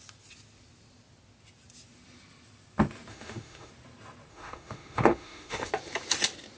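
Unboxing handling sounds: a sharp knock about two and a half seconds in as something is set down, then a run of clicks, knocks and rustles from a power adapter and cables being handled in an open cardboard box, loudest between four and a half and six and a half seconds in.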